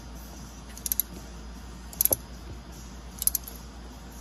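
Light metallic clinks of hand tools on a broken exhaust manifold bolt: a few short, sharp ticks about a second apart over a steady low hum.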